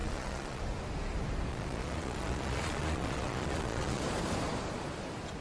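Sea surf breaking over a rocky shore, a steady wash of waves. A louder wave swells about two and a half seconds in and then fades.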